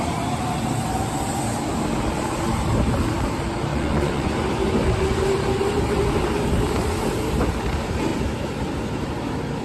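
Osaka Metro 22 series subway train running through an underground station without stopping: a loud, steady rumble of wheels on rail with a slowly shifting whine in it. It eases off near the end as the last car clears the platform.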